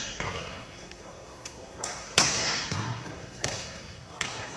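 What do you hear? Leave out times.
A volleyball being hit and passed, each contact a sharp slap that echoes around a gymnasium.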